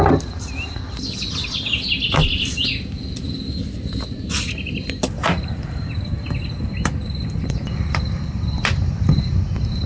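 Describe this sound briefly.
A steady high insect trill with a few bird chirps. Scattered sharp knocks and taps come over it.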